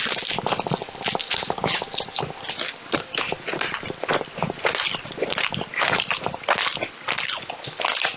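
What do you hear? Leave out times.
A man chewing food close to a headset microphone: faint, irregular crunching clicks.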